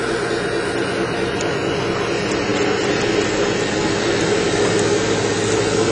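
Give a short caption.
N scale model coal train, headed by two Alco diesel models, running on the layout.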